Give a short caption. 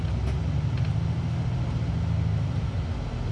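City bus driving, its engine a steady low drone, with irregular sharp clicks and rattles, some in quick clusters of three or four.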